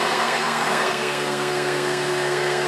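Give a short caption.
Hoover C1403 commercial upright vacuum cleaner running steadily on carpet: a steady motor hum and whine with airflow rush. Its motor is a replacement taken from a Hoover Spirit.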